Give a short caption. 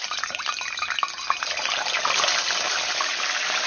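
Unbreaded, pre-boiled chicken legs deep-frying in hot oil in a cast iron wok.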